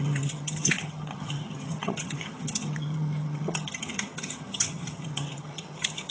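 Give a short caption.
Split pieces of a spruce log knocking and scraping against each other as they are fitted back into a round: irregular light clicks and taps, over a low hum.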